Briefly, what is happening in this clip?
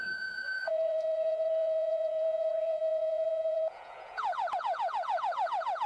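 Fire dispatch tone-out over a radio scanner.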